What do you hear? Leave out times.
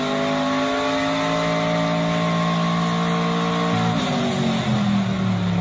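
Pickup truck engines running at full throttle on chassis dynamometers.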